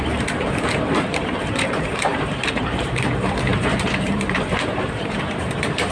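A stack of paper sheets being riffled and flipped through by hand: a string of crisp, irregular page flicks, several a second.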